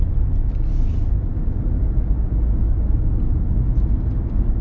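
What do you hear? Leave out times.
Car driving: a steady low rumble of road and wind noise, with a few faint clicks.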